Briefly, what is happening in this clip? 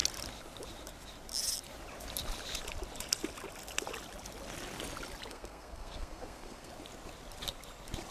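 Shallow river water running over rocks, with scattered clicks and rustling close by.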